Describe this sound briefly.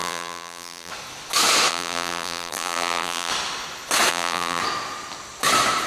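Badminton rackets hitting a shuttlecock in a doubles rally.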